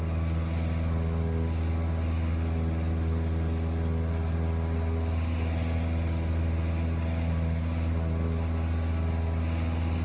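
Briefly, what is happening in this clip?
Single-engine Cessna's piston engine and propeller running steadily at climb power after takeoff, heard as a loud, even drone inside the cabin.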